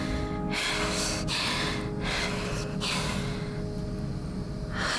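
A girl breathing heavily after an angry outburst: a few soft huffs fading away over the first three seconds, then a louder sigh near the end.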